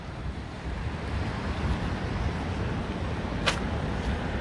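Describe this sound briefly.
Road traffic on a multi-lane road: a steady rumble of tyres and engines.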